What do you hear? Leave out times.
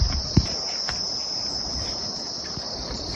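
Insects chirring in a steady high-pitched drone.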